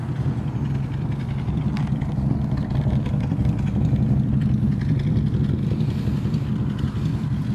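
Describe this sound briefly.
1950 Ford flathead V8 idling steadily while it warms up from a cold start, its choke taken off early.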